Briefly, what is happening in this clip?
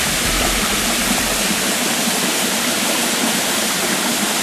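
Steady rush of a mountain stream in a gorge, an even hiss of water.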